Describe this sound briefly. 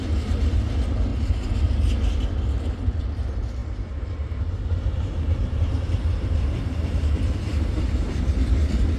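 Freight trains rolling past on the tracks with a steady low rumble.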